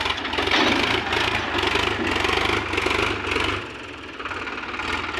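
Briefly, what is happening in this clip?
Sonalika Sikandar 50 tractor's diesel engine working under load as it pulls a tipped trailer through soft ground, the revs and loudness surging up and down.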